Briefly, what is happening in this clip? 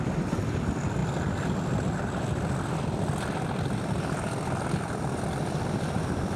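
Class 37 diesel locomotive's English Electric 12CSVT V12 engine working hard under load (thrash) while hauling the train. It is heard from an open carriage window against steady wind rush and wheel-on-rail noise.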